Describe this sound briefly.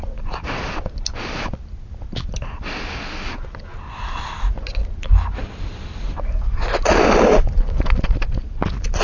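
Instant cup ramen noodles being eaten with chopsticks: quiet chewing and small mouth sounds.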